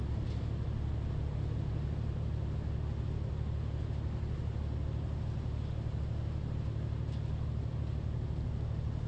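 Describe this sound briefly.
Diesel engine of a Daewoo BS106 city bus droning steadily under way, heard from inside the cabin, with road and tyre noise.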